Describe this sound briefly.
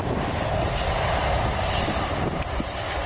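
Lufthansa Airbus A380's four Rolls-Royce Trent 900 turbofans roaring as the jet rolls out along a wet runway after landing.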